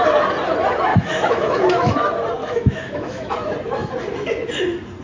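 Comedy club audience laughing, with a man chuckling close to the microphone; the laughter dies down toward the end. Three dull low thumps come in the first half.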